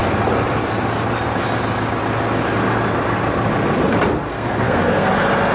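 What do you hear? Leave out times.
A motor vehicle running steadily.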